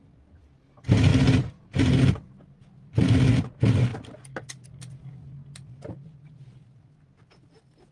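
Industrial lockstitch sewing machine stitching fabric in three short runs of about half a second each, followed by a few light clicks and a low hum that fades out.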